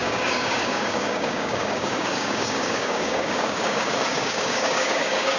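Train cars rolling past at close range as the train accelerates, their steel wheels on the rail making a loud, steady rushing noise with a wheel hum. Near the end the hum's tone comes up more clearly and climbs slightly in pitch as the speed rises.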